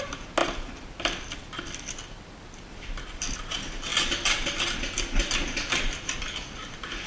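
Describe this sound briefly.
Old solar cells being scraped and pried out of a panel where they are set in resin.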